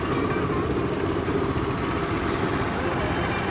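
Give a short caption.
Piaggio Typhoon 50cc scooter engine idling steadily.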